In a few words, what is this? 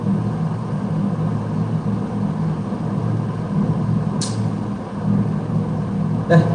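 background hum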